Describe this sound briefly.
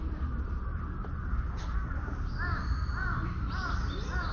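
Crows cawing in three runs of several caws each.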